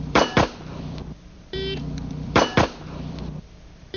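Shot-timer start beep, then two quick pistol shots about a quarter second apart, fired from the draw. The sequence comes twice, and a third beep sounds near the end.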